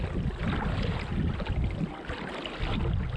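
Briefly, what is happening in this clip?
Kayak being paddled: paddle blades dipping and splashing and water lapping at the hull, under an uneven low rumble of wind on the microphone.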